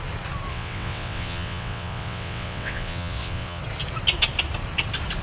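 Forest ambience over a steady low rumble, with two brief rustling bursts, the louder one near the middle, followed by a quick run of short sharp clicks or chirps.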